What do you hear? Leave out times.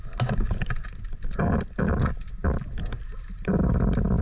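Underwater sound picked up by a diver's camera: water rushing and gurgling, with scattered sharp clicks.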